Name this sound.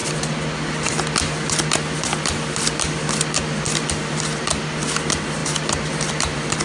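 trading cards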